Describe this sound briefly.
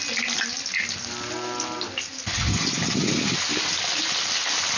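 Small turmeric-coated snakehead fish sizzling in hot oil in a steel wok over a wood fire, the hiss starting abruptly as the fish go into the oil and running on steadily.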